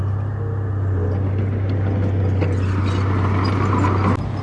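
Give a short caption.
Heavy diesel earthmoving machinery working: a steady, loud low engine drone with frequent metallic clanks and rattles, the engine note changing abruptly a few times.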